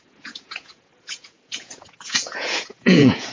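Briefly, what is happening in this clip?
Scattered rustles and light clicks of objects being handled and moved on a workbench.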